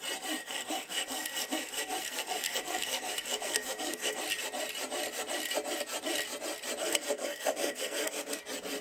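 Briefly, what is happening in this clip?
Bow saw cutting a dead log for firewood in quick back-and-forth strokes.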